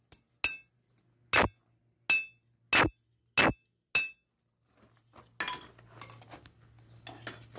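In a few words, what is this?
hammer on anvil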